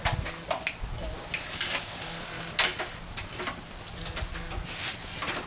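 Power wheelchair rolling off a van's metal wheelchair lift platform onto concrete: scattered light clicks and knocks over a faint low hum, with a sharper knock about three seconds in and another near the end.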